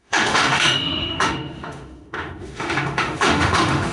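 Steel maternity-pen gate being worked: a run of metal clanks and rattles as the suckling gate swings and its bolt latch is handled, with one clank ringing on for about a second. It starts a moment in, after a brief silence.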